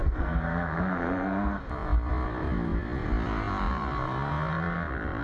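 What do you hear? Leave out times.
HM CRE 250 F single-cylinder four-stroke dirt bike engine at full throttle, its pitch climbing repeatedly and dropping back as the rider shifts and rolls on and off.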